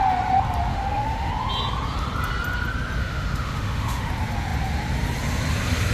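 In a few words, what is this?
siren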